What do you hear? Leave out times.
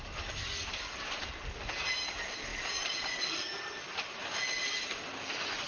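Pulpwood-loaded freight cars rolling past at close range: a steady low rumble of wheels on rail, with thin high wheel squeals that come and go and some clacking over rail joints.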